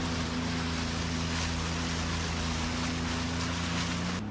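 Jet ski engine running at a steady speed, with a hiss of rushing water and wind over it. Near the end the hiss cuts off suddenly and the engine note shifts.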